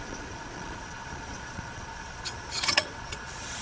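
A few light metallic clicks and clinks about two and a half to three seconds in, from the snuffer lid and fittings of a small brass alcohol burner being handled to put out its flame, over a faint steady low rumble.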